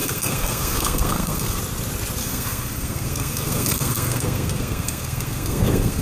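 Yamaha NMAX scooter running while being ridden over a broken, rough road, with frequent small clicks and knocks as the scooter jolts over the surface.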